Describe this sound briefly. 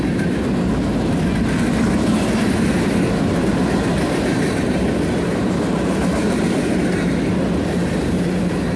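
Freight cars of a BNSF mixed freight train rolling past at speed: the steady, loud noise of steel wheels running on the rails.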